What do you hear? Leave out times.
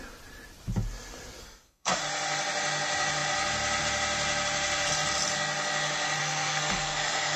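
Old Arboga drill press running steadily, its motor and spindle giving an even whine with several fixed tones, while drilling holes in a small aluminium bar.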